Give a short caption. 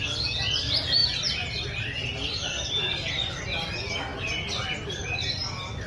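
Many caged songbirds singing and chirping at once, a dense overlapping chorus of quick whistles and chirps over a low steady background hum.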